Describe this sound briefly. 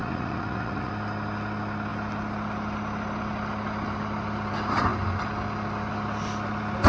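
Rear-loader garbage truck with a Loadmaster body, engine idling steadily.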